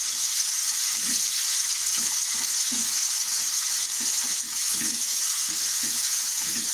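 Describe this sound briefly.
Sliced onions and garlic sizzling in hot oil in an aluminium kadai, a steady frying hiss.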